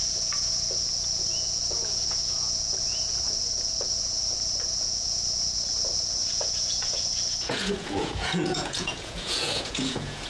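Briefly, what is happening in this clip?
A steady, high-pitched insect chorus.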